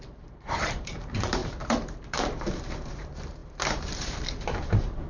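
Plastic shrink wrap being torn and peeled off a cardboard trading-card hobby box, crinkling in a series of irregular bursts.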